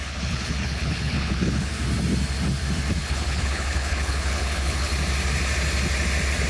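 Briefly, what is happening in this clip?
Wind buffeting the microphone.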